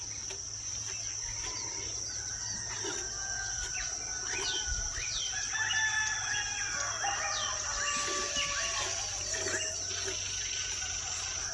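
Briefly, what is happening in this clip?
Rural outdoor ambience: a steady high insect drone.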